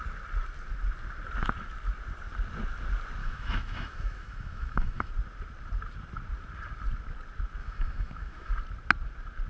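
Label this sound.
sea waves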